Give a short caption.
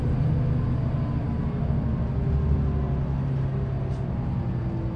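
Cummins ISL diesel engine and ZF Ecomat II transmission of a 2005 New Flyer D40LF transit bus running.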